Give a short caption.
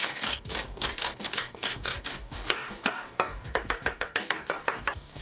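Kitchen knife cutting tomatoes and chopping garlic on a bamboo cutting board.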